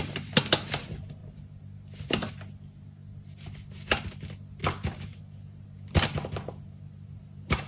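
Brown paper flour bag crinkling in short, scattered crackles as rye flour is shaken out of it into a glass jar.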